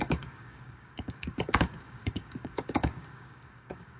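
Typing on a computer keyboard: a quick, irregular run of key clicks that stops about three seconds in, with one more click near the end. A faint steady low hum runs underneath.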